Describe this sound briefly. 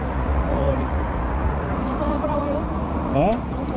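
Steady outdoor traffic noise with a low hum, with a few brief, quiet snatches of conversation.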